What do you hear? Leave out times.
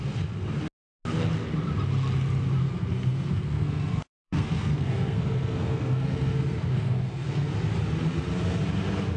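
Chevrolet Opala engine revving hard and wavering up and down while the car spins in a tyre-smoking burnout.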